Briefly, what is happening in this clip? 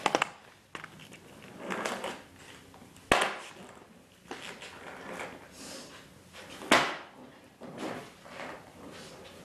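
Plastic penny board clattering on a concrete floor during flip-trick attempts.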